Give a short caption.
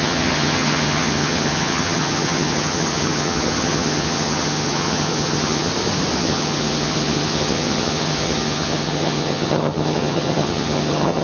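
Rapids of the River Dochart at the Falls of Dochart, running high and in flood, a steady loud rush of white water.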